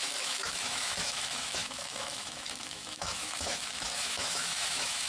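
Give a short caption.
Canned tuna, diced vegetables and corn sizzling in hot oil in a wok while a metal spatula stirs them, scraping and clacking against the pan.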